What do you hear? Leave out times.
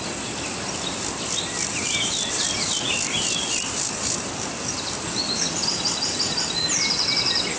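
Nature ambience of insects.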